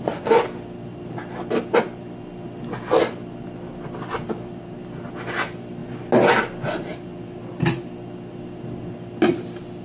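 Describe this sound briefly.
Irregular clatter of kitchen utensils on a wooden cutting board: a chef's knife knocking on the board as fish is sliced, and a stainless steel bowl and metal spoon being handled, about twenty short, sharp knocks and clinks.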